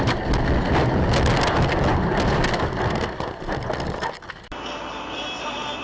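Car crash: a loud, long crunching and clattering of impact, full of sharp cracks, lasting about five seconds. It cuts off abruptly and a steady drone follows.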